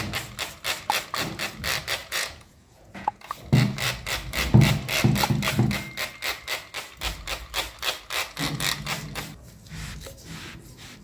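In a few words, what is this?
spray bottle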